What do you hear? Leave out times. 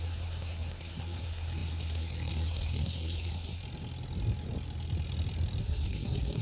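1953 Farmall tractor engine running steadily at a low, even pitch while it pulls a grading blade over a dirt driveway.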